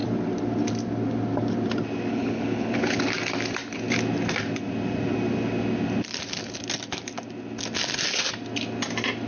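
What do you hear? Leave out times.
Sandwich-making sounds at a kitchen counter: a knife clicking and clinking against a glass jar of pickled jalapeño slices and a plate.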